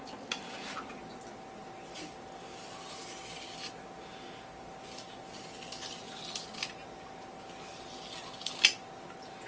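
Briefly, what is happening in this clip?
Kitchen knife filleting a whole isaki (chicken grunt) on a wooden cutting board: quiet slicing and scraping through the flesh, with a few sharp clicks of the blade against the board and bones.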